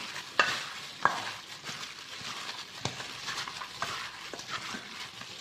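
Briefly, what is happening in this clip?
Raw pork rib pieces being mixed by a gloved hand with marinade in a stainless steel bowl: irregular wet squelching and rustling, with a few sharper knocks.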